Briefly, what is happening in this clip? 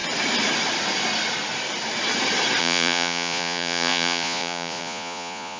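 Passenger coaches rolling past as a train pulls out, the wheels clacking in a steady rhythm over the rail joints under a high, steady squeal.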